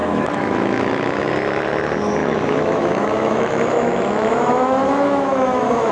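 Turbocharged Suzuki Hayabusa drag bike revving hard through a burnout, spinning its rear tyre. The engine pitch rises and falls with the throttle, loudest in the second half.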